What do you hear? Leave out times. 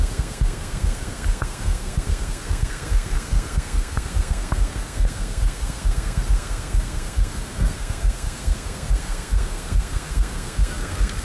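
Dense, irregular low thumping and rumble of handling noise on a body-worn camera, with a few sharp clicks, as a spinning rod is twitched and its reel wound.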